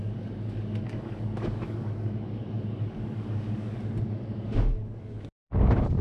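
Steady low electrical hum of a shop's refrigerated glass-door drinks cabinets, with a few light clicks as a cabinet door is handled. Near the end, after a sudden cut, wind buffets the microphone loudly.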